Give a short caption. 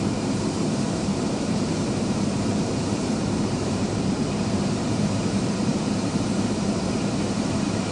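Cessna P210 Silver Eagle's Rolls-Royce 250 turboprop engine and propeller running steadily, heard inside the cockpit during the landing over the runway: a constant low hum under loud rushing air noise.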